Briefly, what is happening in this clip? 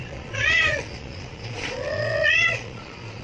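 Young kitten meowing repeatedly.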